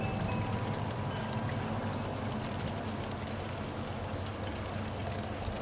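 Steady rumble and hum of a train running along the track, with no break or sharp event.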